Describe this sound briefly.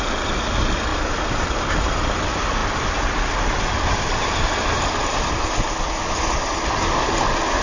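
Honda NXR Bros 160 motorcycle being ridden: a steady rush of wind and road noise over the running single-cylinder engine.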